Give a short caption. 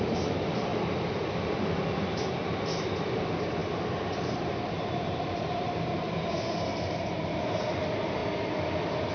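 SBS Transit C751C metro train running, heard from inside the car: steady rumble of wheels on rail with a whine from the traction motors.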